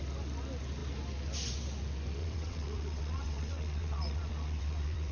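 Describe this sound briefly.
Busy city street.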